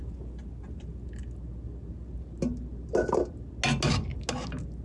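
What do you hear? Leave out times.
Metal kitchen tongs clinking and knocking against the rim and sides of a stainless steel stockpot while beef is turned in the blanching water. There are about ten sharp strikes at irregular intervals, a few ringing briefly.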